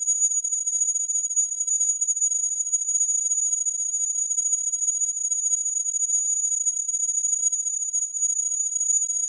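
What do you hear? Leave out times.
A pure 6764 Hz sine-wave test tone: a single high-pitched steady whistle with no change in pitch or level.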